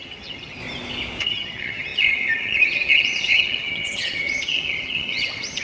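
Small birds chirping, a run of short high rising-and-falling calls that grows loudest around two to three seconds in and then thins out.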